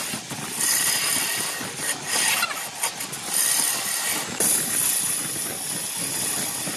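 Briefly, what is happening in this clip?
Wood lathe turning a grapefruit-wood vase while a hand-held turning tool cuts the spinning wood, a hissing scrape of shavings coming off in passes that rise and fall in level.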